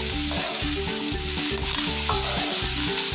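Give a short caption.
Squid, petai beans and chillies sizzling in hot oil in a stone-coated wok while being stirred with a wooden spatula.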